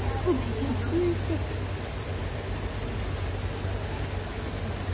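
Steady high-pitched drone of summer cicadas, with a few faint voices of onlookers about a second in.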